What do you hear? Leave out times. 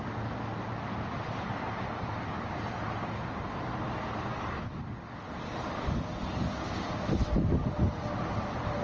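Highway traffic passing on wet, slushy pavement: a steady hiss of car and truck tyres.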